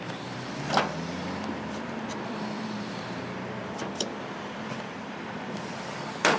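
A motor vehicle's engine running steadily in the background, with a faint low hum. A few sharp knocks sound over it, one about half a second in and a louder one near the end.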